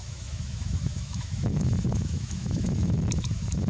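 Low rumbling wind buffeting the microphone, swelling and filling out from a little past halfway, with leaves rustling and a few short, high ticks or chirps over it.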